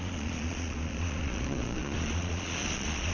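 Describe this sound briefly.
Wind buffeting an outdoor microphone over the rush of the open sea, with a steady low rumble underneath.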